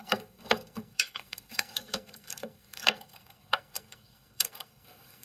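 Small steel parts of a cylinder mower's chain drive clicking and clinking as loose nuts and the clutch-cable yoke are worked off by hand: a dozen or so sharp, irregular metallic clicks.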